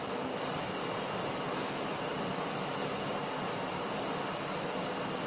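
Steady machine hum with an even rushing noise, unchanging in level.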